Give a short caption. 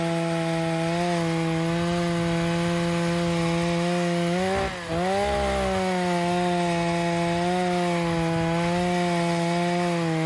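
STIHL 045 AVEK two-stroke chainsaw cutting through a thick oak log, the engine running steady and pulled down under load.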